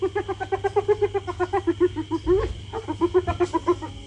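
Brown hyenas yelping in a rapid run of short, pitched calls, several a second, during a neck-biting tussle, with a short break about three seconds in.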